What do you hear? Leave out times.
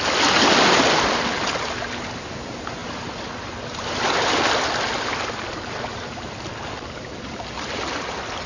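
Sea waves breaking and washing up the shore.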